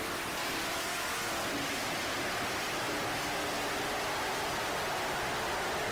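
A pack of dirt-track race cars running hard around the oval, their engines blending into one dense, steady drone. It is loud enough to overload the microphone.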